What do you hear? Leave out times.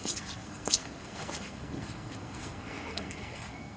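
Handling noises around a veneer vacuum press.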